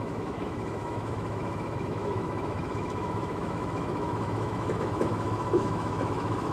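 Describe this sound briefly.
BR Class 14 diesel-hydraulic shunter's Paxman Ventura V6 diesel engine running as the locomotive passes, with a steady whine underneath.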